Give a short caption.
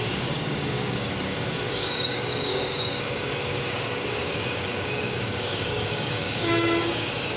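Crankshaft grinding machine's abrasive wheel grinding a steel crankshaft journal to size: a steady high grinding hiss over the hum of the machine's motors.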